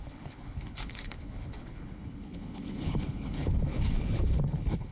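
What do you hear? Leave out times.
A heater blower motor's squirrel-cage fan being shaken and knocked over a plastic trash bag to empty leaves and debris out of it: handling noise and rustling plastic with irregular knocks.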